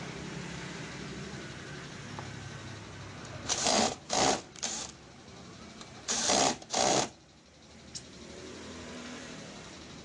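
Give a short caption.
Cordless drill-driver running in about a dozen short bursts, grouped in clusters, as it drives screws, over a steady low engine-like hum.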